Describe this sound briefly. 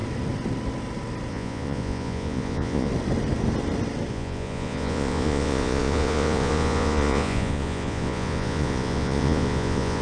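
Yamaha XT1200Z Super Ténéré's parallel-twin engine running on the open road, with wind rushing over the microphone.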